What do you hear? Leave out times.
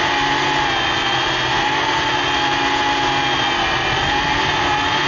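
DJI FPV drone's motors and propellers whining steadily in flight, the pitch wavering with the throttle.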